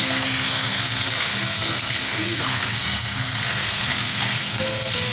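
Pork spareribs and salted pork sizzling steadily in hot fat in a stainless steel wok, stirred with a wooden spatula. The fat has been rendered out of the salted pork to fry the ribs.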